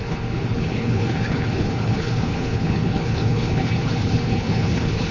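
Combine harvester running while cutting soybeans, heard inside the cab: a steady low drone of the engine and threshing machinery with a faint steady whine over it.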